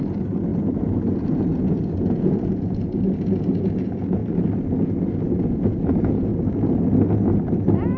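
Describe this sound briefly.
Gravity-powered downhill kart rolling fast down a concrete track.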